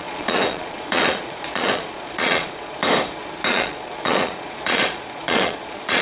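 Hand hammer striking the red-hot end of a 3/8-inch rebar on an anvil in a steady rhythm, about eleven blows spaced a little over half a second apart, each with a short, high metallic ring. The smith is drawing a taper on the bar's end.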